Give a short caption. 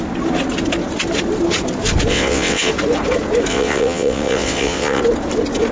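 Domestic pigeons cooing in the loft.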